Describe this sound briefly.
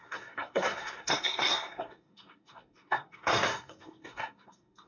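Metal fork clinking and scraping on a dinner plate while cutting fried green tomato slices, an irregular run of short clicks and scrapes.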